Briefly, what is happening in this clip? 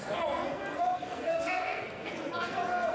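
Men's voices shouting and talking in a large gymnasium hall, with background chatter from the people watching.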